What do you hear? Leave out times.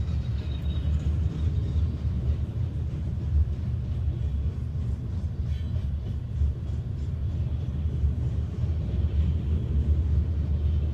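Freight train of Herzog hopper cars rolling steadily past a grade crossing: a continuous low rumble, heard from inside a car.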